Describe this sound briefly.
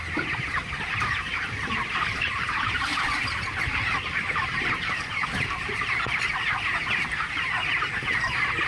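A large flock of broiler chickens chattering and clucking continuously, many short calls overlapping into a steady din.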